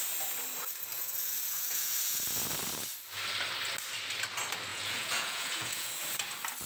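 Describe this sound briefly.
Automatic rotary soda filling and capping machine running on PET bottles: a steady, dense clatter of small clicks and knocks from the moving bottles and capping heads, over a continuous hiss.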